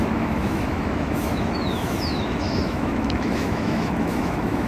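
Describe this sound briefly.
Steady rumble of city traffic heard from a hillside, with a few short, high, falling chirps of a bird now and then.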